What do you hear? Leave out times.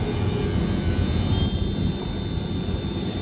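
An electric metro train pulling into an underground station and braking to a stop.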